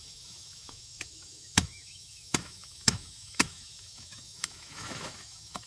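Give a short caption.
Machete chopping through the strands of a harvested palm fruit cluster.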